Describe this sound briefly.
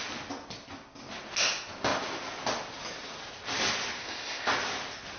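Nylon tent rain fly rustling and crinkling as it is pulled and fitted over the inner tent.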